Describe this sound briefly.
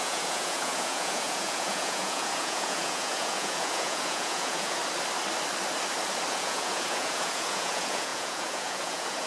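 Waterfall of mountain stream water falling over 30 feet onto rock, a steady, continuous rush.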